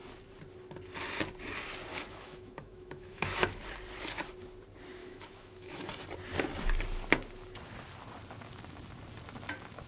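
A kitchen knife slicing carrot on a cutting board: scattered knocks of the blade meeting the board, with soft scraping between cuts.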